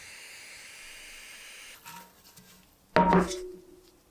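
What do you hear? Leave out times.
Mini torch flame hissing steadily while it heats a brass lighter tank.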